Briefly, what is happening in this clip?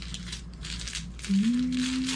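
Small plastic bags of diamond-painting resin drills crinkling as they are picked up, shuffled and set down, in many short irregular rustles.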